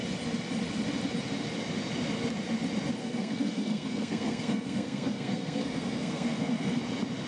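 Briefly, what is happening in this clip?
Freight trains of bogie tank wagons rolling past at speed: a steady rumble with a rapid clatter of wheels over rail joints.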